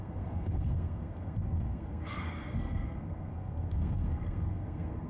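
Steady low road and engine rumble heard inside a moving car's cabin, with a short breathy sound about two seconds in.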